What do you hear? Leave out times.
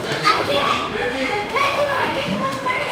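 Children and adults chattering over one another in a large, echoing hall, with children's voices prominent.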